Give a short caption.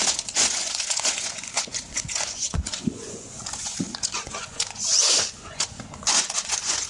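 Thin plastic shopping bag crinkling and rustling in irregular bursts as a cat shifts and grabs at a toy inside it.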